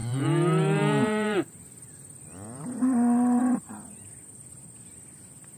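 Cattle mooing: one long, low moo that bends in pitch, then about a second later a shorter, higher, steadier moo. A steady high-pitched buzz of cicadas runs underneath.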